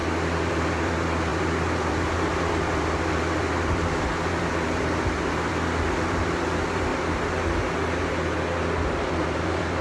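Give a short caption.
Steady low machine hum with air noise, as from a running room fan or air conditioner, broken by a few brief clicks and knocks.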